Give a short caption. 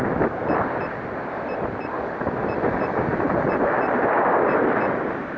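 Wind buffeting the microphone in gusts, with the faint wavering whine of a small RC plane's electric motor and propeller in flight.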